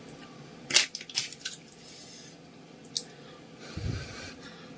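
Chopsticks and a plastic spoon clicking against a plastic bowl as spicy ramen noodles are stirred, a few separate clicks. Then two short puffs of breath blowing on a mouthful of hot noodles held up on chopsticks.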